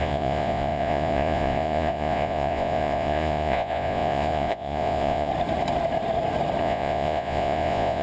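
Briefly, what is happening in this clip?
Steady rolling and wind noise of a bicycle riding along a paved bridge bike path, with a hum of road traffic alongside.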